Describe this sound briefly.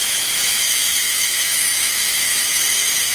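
Titan benchtop bandsaw running and cutting a small block of wood as it is fed through the blade: a steady, high-pitched whirr of motor and blade.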